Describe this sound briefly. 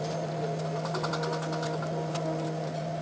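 Tower crane drive motors heard from the operator's cab.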